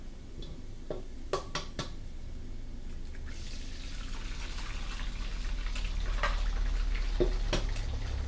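Eggs being cracked into a hot wok with oil and minced garlic: a few sharp taps, then the oil sizzles loudly as the egg drops in, from about three and a half seconds in, with another pair of taps near the end as the next egg goes in.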